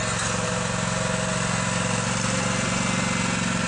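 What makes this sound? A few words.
tractor engine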